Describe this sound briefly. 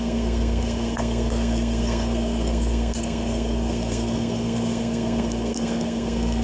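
Wooden spatula stirring a thick, saucy chicken filling in a nonstick pan: wet squelching with scattered light knocks of the spatula against the pan, over a steady low hum.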